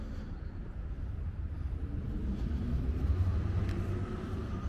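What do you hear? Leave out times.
Street traffic.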